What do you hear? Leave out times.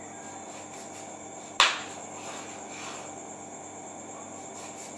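Kitchen knife cutting a raw green mango on a plastic cutting board.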